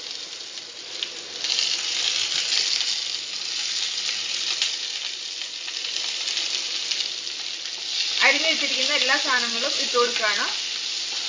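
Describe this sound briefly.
Chopped onion, ginger, garlic, curry leaves and green chilli sizzling as they fry in hot oil in a non-stick kadai, stirred with a wooden spatula.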